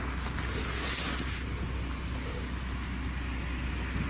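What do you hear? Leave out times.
Grimme Varitron 470 Terra Trac self-propelled potato harvester running steadily while lifting potatoes: an even low engine drone with a steady hum, and scattered short clicks and rattles.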